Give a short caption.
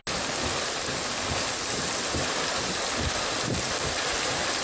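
Heavy rain pouring onto puddles and a wet dirt track, a steady hiss of rain.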